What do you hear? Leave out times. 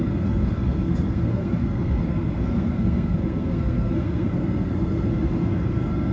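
Inside the cabin of a Boeing 737-800 taxiing: a steady low rumble from its CFM56-7B engines at taxi power and the rolling wheels, with a thin steady whine above it.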